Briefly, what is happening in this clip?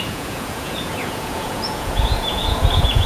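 Sooty-headed bulbul (kutilang) calling: a few scattered chirps.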